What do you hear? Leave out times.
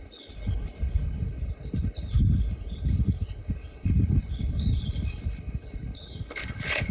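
Songbirds chirping and singing in spring forest over a low, uneven rumble.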